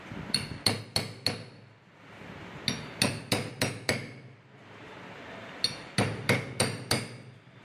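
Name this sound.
hammer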